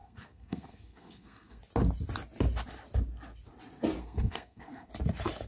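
Hands handling a shrink-wrapped cardboard phone box while opening it: irregular rustling and rubbing of the plastic wrap with several short knocks of the box against the table, the loudest a little past one and a half seconds in.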